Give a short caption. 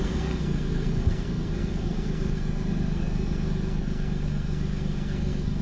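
Nissan Pixo's three-cylinder petrol engine being started.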